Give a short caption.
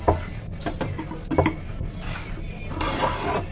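Metal spatula stirring cooked vermicelli in a pan: scattered clicks and knocks of the spatula against the pan.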